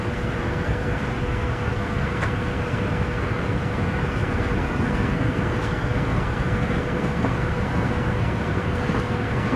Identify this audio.
VEHMisc garbage truck collecting stuff tk SASSMKH8020
A truck arrives to pick up the garbage/recycling. It empties the bins and then drives away.
Microphones: Sennheiser MKH 8020 in SASS
Recorder: Sound Devices 702t
bang, city, crash, engine, field-recording, garbage, life, loud, metal, noise, street, truck, urban